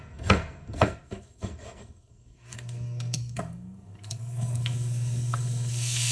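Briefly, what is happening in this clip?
Kitchen cooking sounds over a steady low hum.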